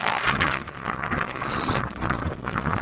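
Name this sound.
wind noise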